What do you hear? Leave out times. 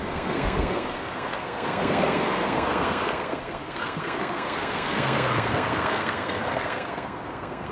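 Small ocean waves breaking and washing up a sandy beach.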